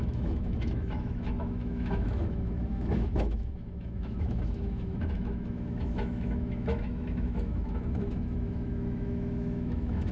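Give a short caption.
Diesel engine of a work machine running steadily, with frequent short knocks and clanks throughout.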